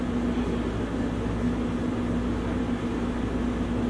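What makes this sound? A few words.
machine hum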